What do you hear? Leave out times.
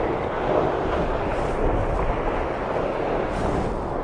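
Water rushing past the hulls of a Tornado racing catamaran under sail, with wind on the microphone.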